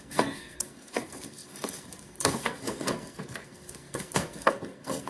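Taped plastic packaging being handled and pulled at: irregular crinkles and sharp clicks, loudest in clusters about halfway through and near the end.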